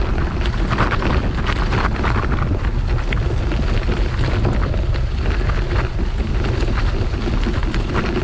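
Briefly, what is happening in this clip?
Heavy wind buffeting the microphone: a constant low rumble with dense crackling and rattling over it.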